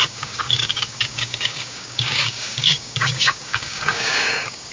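Hobby knife blade scratching and nicking into the plastic deck boards of a model flat car: faint short scrapes and clicks, with one longer soft scrape about four seconds in.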